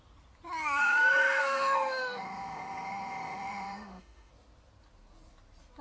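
Two cats in a face-off, yowling: one long drawn-out yowl starting about half a second in that slides down in pitch and lasts some three and a half seconds, then a second yowl rising up near the end.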